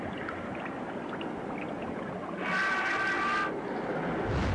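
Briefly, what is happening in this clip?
Ambient soundtrack.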